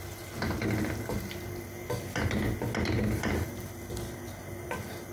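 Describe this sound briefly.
Wooden spatula stirring and turning chicken pieces in sauce in a nonstick frying pan: intermittent scrapes and knocks against the pan.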